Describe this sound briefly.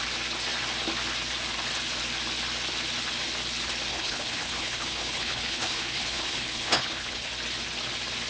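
Chicken leg quarters frying in hot oil, a steady sizzle as the skin crisps.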